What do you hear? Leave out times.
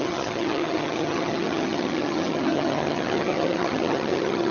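Flatbed piezo inkjet exposing machine running: a steady mechanical hum.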